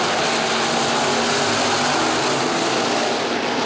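IMCA Sport Modified dirt-track race cars' V8 engines running at racing speed around the oval, a steady dense drone of several cars together.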